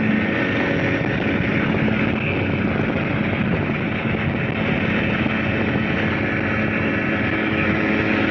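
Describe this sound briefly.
Ultralight weight-shift trike's engine and propeller running at full throttle for the takeoff run, a steady, loud engine note.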